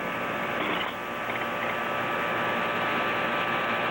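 Steady hiss of propane gas flames from a torch and burner heating the aluminum part, with one short knock about a second in.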